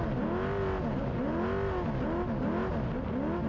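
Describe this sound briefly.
Off-road race truck's engine heard from inside the cockpit, revving up and falling back over and over as the driver gets on and off the throttle.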